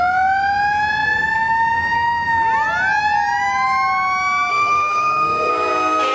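Two Federal Q mechanical sirens on fire trucks wailing: one winds up, peaks about two seconds in and slowly coasts down while a second winds up from about halfway through. A loud multi-note horn chord joins near the end.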